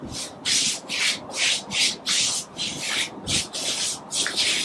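Paintbrush bristles stroking back and forth over a wooden mirror frame, brushing on glaze: a dozen or so quick rhythmic strokes, about two to three a second.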